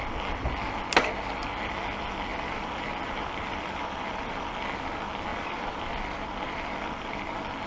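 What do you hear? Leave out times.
E-bike ridden uphill on asphalt under motor assist (turbo mode): steady tyre and wind noise with a faint steady whine.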